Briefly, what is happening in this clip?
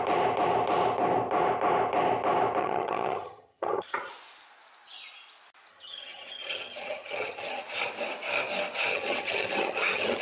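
A mallet tapping a glued wooden wedge into the eye of a steel hammer head to lock the wooden handle.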